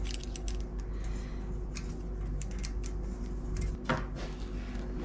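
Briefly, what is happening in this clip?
Small metal fittings being handled by hand at a workbench: light metallic clicks and jingles, with three soft knocks.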